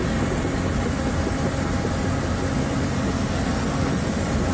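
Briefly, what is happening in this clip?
Hyundai crawler excavator running, its diesel engine humming steadily under a fast, even clanking of the steel tracks as it travels.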